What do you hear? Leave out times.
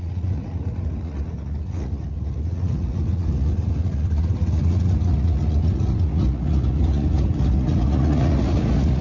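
Plymouth GTX drag car's V8 engine running at a rough, lumpy idle.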